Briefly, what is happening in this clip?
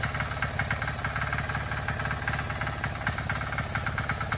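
Trâu Vàng mini tiller's single-cylinder 173F diesel engine running under load while its rotor churns wet paddy mud.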